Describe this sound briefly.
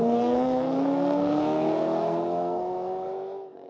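A car engine accelerating, its note rising slowly and steadily.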